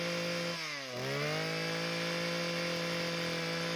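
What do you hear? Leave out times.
Komatsu Zenoah G2K 26cc two-stroke brush cutter engine.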